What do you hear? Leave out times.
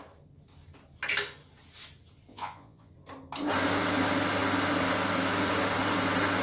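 Scattered clicks and knocks of a metal workpiece being set on a rotary table.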